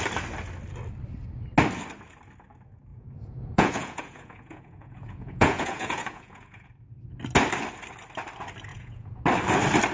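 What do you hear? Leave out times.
An Epson WorkForce 7620 inkjet printer being smashed apart with a long-handled hammer.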